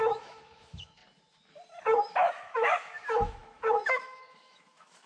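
Bear hounds barking in short, pitched bursts: a couple of barks near the start, then a run of about five barks in the middle, with a low thump about three seconds in.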